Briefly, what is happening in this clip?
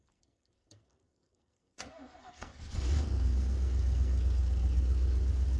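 Cold start of a 1986 Chevy G30 motorhome: after faint clicks and knocks.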